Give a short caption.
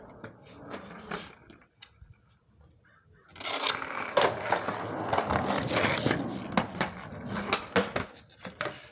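Skateboard rolling on pavement: wheels rumbling with sharp clacks and knocks from the board.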